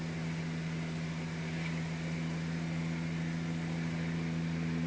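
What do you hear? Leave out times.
Caterpillar 3406E inline-six diesel of a Peterbilt 379 running steadily under way, heard inside the cab, holding an even pitch.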